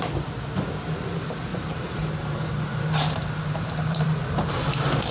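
Wire strippers cutting and stripping insulated wire, giving a few short clicks and snips, over a steady low hum of a running machine.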